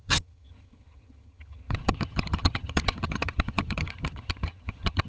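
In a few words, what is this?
camera handling noise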